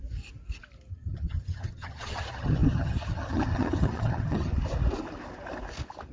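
Small metal blade scraping and carving packed damp sand, shaving it off so that crumbs and clumps fall away. A louder stretch of low noise runs through the middle, with a sharp click near the end.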